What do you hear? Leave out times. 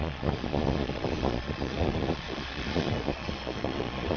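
Embraer ERJ-145 regional jet's rear-mounted turbofan engines whining at taxi power.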